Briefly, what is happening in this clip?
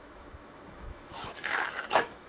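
Fresh lasagna sheets being handled and laid into a baking pan: a few faint ticks.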